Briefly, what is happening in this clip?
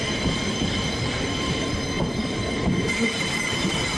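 LNER Azuma train rolling slowly past, its wheels squealing in several steady high-pitched tones over a continuous rolling rumble.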